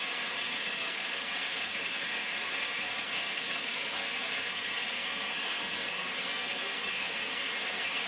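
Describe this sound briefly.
The GE CF34-10E7 turbofan engines of an Embraer 195 running at low power as the jet taxis slowly up to its stand: a loud, steady jet whine and rush that holds unchanged throughout.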